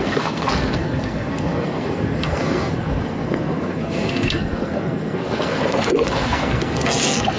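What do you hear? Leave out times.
Steady wash of water and wind noise with a few faint clicks.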